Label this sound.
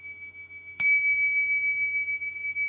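hand cymbals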